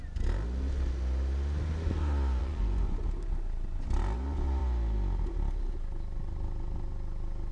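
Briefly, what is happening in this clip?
Ford Fiesta Zetec S exhaust at the tailpipe, the engine revved over and over while standing: each rev climbs in pitch and falls back to idle.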